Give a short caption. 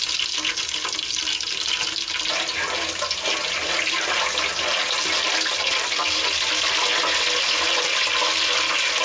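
Cooking oil sizzling in a pan as it heats.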